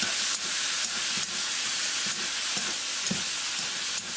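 Shrimp, squid and vegetables sizzling steadily in a hot wok over high heat, freshly seasoned with sauce, while being tossed with a wooden spatula and chopsticks. Light knocks of the utensils against the pan come about twice a second.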